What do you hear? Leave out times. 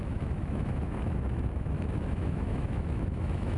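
Wind rushing over the microphone of a camera on a paraglider in flight: steady, loud wind noise, deepest and heaviest in the low end, with no tones or beeps.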